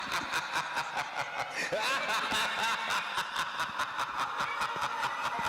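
A group of children shouting and laughing loudly together, over a fast run of sharp beats several times a second.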